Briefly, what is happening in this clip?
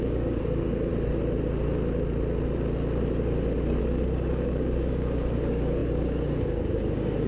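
Mini bike's small 196cc single-cylinder engine running steadily under way, with a CVT torque-converter drive.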